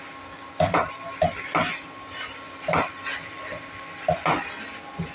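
Wooden spatula knocking and scraping against a nonstick frying pan while thick grated-carrot halwa is stirred: a series of irregular, sharp taps, sometimes in quick pairs.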